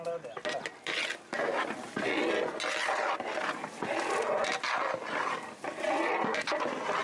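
A metal ladle scooping and stirring a large pot of mutton biryani rice, scraping and clinking against the side of the big metal cooking vessel in repeated strokes, about one a second.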